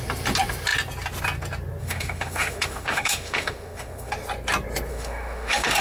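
Irregular light metallic clicks and scrapes as a steel hitch lock is shifted over a trailer coupling head to line up its holes, the sharpest knocks about a second in and a little after three seconds.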